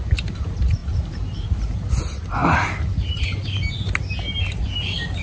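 Small birds chirping in short, high notes in the background, thickening through the second half, over a steady low rumble with scattered faint clicks and a soft rush about two and a half seconds in.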